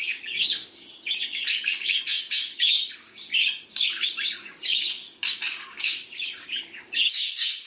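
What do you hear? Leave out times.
Male budgerigar chirping in a rapid, almost unbroken stream of calls.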